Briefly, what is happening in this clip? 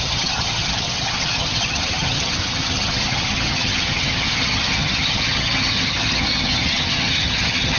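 G-scale Bachmann 4-6-0 model train running on its track, its electric motor humming under the rattle of wheels on rail.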